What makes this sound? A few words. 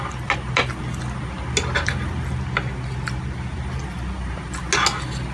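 fork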